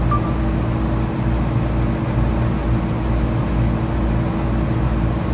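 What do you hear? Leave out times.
Steady electrical hum over even hiss.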